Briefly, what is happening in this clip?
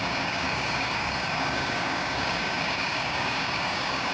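Leonardo AW189 helicopter's twin turboshaft engines and rotor running on the ground.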